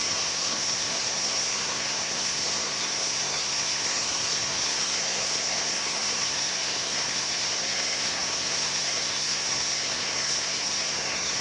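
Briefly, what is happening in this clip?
Homemade band sawmill running steadily while sawing a large mahogany log into boards: a loud, steady high-pitched hiss of the band blade with a low machine hum underneath.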